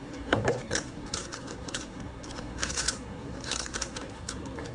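A 3x3 speedcube being turned fast in a timed speedsolve: irregular flurries of quick plastic clicks and clacks as its layers are turned, with short pauses between bursts.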